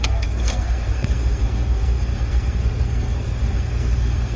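Steady low rumble, with a few light clicks in the first second.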